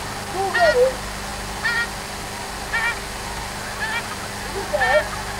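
Wild geese calling, a series of short honks about one a second, some with a lower falling note.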